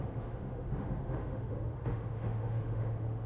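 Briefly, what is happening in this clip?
SEPTA Regional Rail passenger car running on the line, heard from inside: a steady rumble of the car and its wheels on the rails.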